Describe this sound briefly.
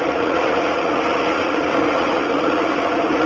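A parked fire engine's engine running steadily, a constant drone that holds one pitch.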